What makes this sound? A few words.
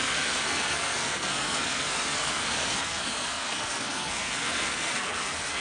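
rain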